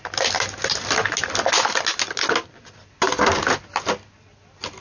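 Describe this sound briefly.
Plastic lipstick tubes and caps clicking and rattling as they are handled in a plastic basket, with some rustling.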